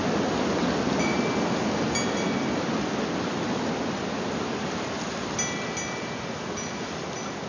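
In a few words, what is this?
ambient noise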